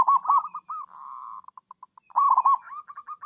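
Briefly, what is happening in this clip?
Zebra dove (perkutut) cooing.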